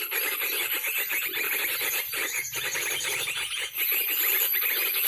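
Recorded bird calls played as a trapping lure from a small speaker: a fast, continuous chirping trill with a steady high whine above it. A short low tone begins near the end.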